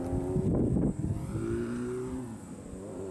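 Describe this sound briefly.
A motor vehicle's engine running, its pitch stepping and gliding as it changes speed.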